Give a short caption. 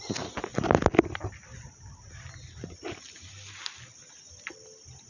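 A steady high-pitched insect drone with scattered faint rustles and clicks.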